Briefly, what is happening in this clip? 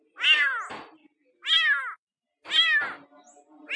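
A young kitten meowing over and over.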